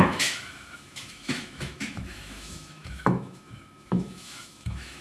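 Wooden rolling pin rolling out dough on a wooden board: a sharp wooden knock at the very start, then several softer knocks about a second apart as the pin is worked back and forth.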